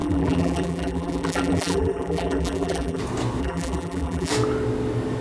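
Sony SLV701 VHS VCR's tape mechanism going into play: a few sharp mechanical clicks, the loudest about two seconds in and again about four and a half seconds in, over a faint steady motor hum.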